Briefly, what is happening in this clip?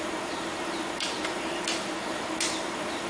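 Hand hoes chopping into hard, dry soil.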